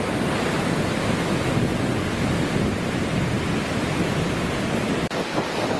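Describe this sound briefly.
Loud, steady rush of a river in flood: fast brown floodwater churning through a bridge arch and spilling over a wall.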